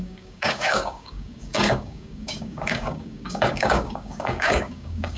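Plastic spatula stirring a wet, sticky slime mixture in a bowl: irregular sticky clicks and crackles, several a second.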